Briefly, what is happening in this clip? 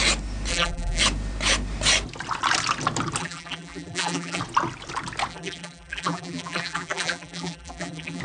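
A carrot being scraped with a small knife.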